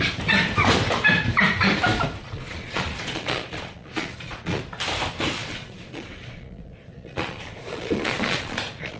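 Beagle puppy whimpering in short, high cries that bend in pitch over the first two seconds, then quieter scattered clicks and scuffles from puppies playing.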